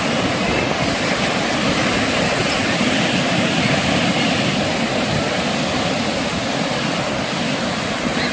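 Ocean surf breaking on a beach: a steady, even wash of waves.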